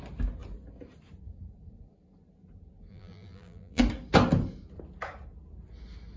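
A wooden door being handled, with two sharp knocks about half a second apart a little past the middle and a fainter one shortly after.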